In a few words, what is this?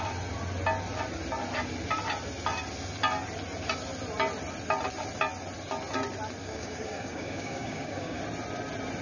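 cleaver on griddle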